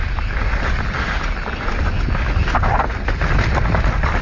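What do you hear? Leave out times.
Mountain bike descending at speed over rough ground: heavy wind buffeting the microphone, with constant rattling and clattering from the bike.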